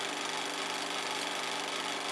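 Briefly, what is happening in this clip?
16mm film projector running steadily: the fast, even clatter of its film-advance mechanism over the steady hum of its motor.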